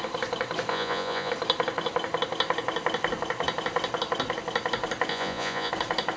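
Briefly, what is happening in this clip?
Small model hot air engine running steadily, its moving parts making a fast, even mechanical ticking.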